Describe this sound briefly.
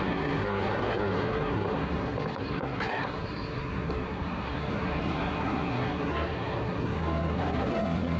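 An engine running steadily with a low hum.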